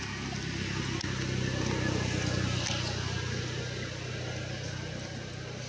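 A low, steady engine hum, as of a motor vehicle going past, swelling about one and a half seconds in and fading again, with a few faint clicks; it cuts off suddenly near the end.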